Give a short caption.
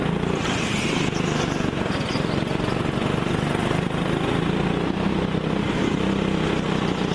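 Go-kart engine running under power as the kart laps the track, heard onboard, a steady low engine note that shifts a little in pitch.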